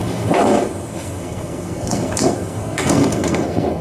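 Peeled potato chunks slide off a plate and drop into a pot of boiling water, over the steady bubbling of the boil. There is one loud plop about half a second in, and more splashes and knocks around two and three seconds in.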